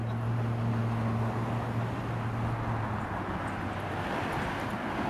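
Road traffic noise with a motor vehicle's engine running close by: a steady low hum over a broad rushing noise, the hum fading out about four seconds in.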